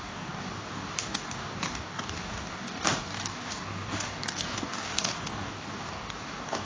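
Scissors snipping into a plastic courier bag, the plastic crinkling and crackling in irregular sharp clicks, one louder snap a few seconds in.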